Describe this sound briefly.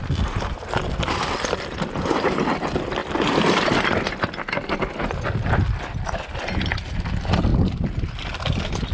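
Mountain bike rolling down a loose, rocky shale trail: the tyres crunching and clattering over the stones and the bike rattling over the bumps in a dense, irregular run of knocks over a low rumble.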